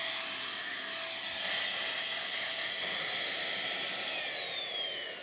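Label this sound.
vacuum cleaner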